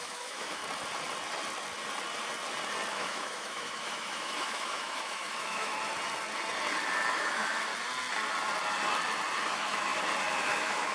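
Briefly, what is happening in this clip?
Greenworks Pro 60V 18-inch brushless battery chainsaw cutting through a pressure-treated 6x6 post, a steady electric motor whine under load.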